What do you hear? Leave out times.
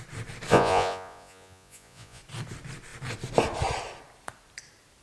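A kitchen knife sawing through whole oranges on a wooden cutting board, slicing them into rounds: two spells of cutting, each ending with a sharp knock of the blade on the board.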